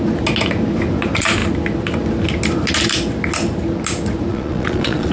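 Irregular sharp metallic clicks and clacks of a Remington 1858 revolver's parts as a .22 conversion cylinder is fitted into the frame and locked in place, about a dozen in all.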